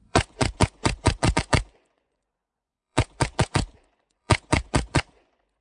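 Springfield Prodigy double-stack 1911 (2011-style) pistol fired in rapid strings: about nine quick shots, a pause, then two faster strings of four, at around five shots a second.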